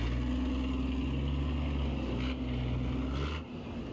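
Nissan Navara pickup's engine working hard under steady load as it tows a stuck truck out of the mud on a rope. It holds a steady pitch, then eases off about three and a half seconds in.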